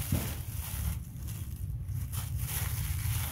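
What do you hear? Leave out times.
Clear plastic bag crinkling and rustling as oranges are taken out of it by hand, in spells broken by brief pauses, over a steady low rumble.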